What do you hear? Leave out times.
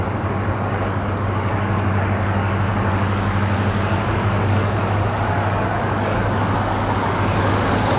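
Steady low mechanical hum under a constant rushing noise, outdoor industrial or roadway din.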